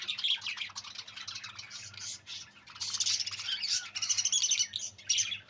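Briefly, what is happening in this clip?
A colony of caged small parrots chattering and squawking together in a dense, continuous din of overlapping calls, with a faint steady hum underneath.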